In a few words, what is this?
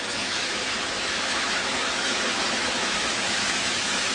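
steam train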